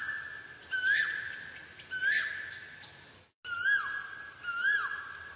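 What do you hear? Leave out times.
Asian koel calling.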